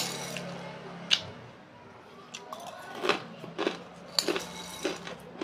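Eating close to the microphone: chewing, with a run of short sharp clicks from about halfway in as a metal spoon knocks against the bowl.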